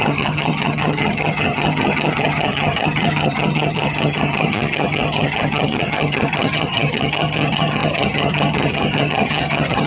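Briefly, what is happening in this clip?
A small fishing boat's engine running steadily at an even speed, with a fast, regular beat.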